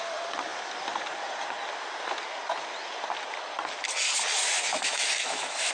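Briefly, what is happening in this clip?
Footsteps crunching on loose gravel and stones.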